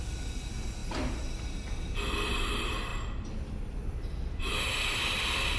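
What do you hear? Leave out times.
Compressed air hissing from a Seibu 101-series train's air brake system.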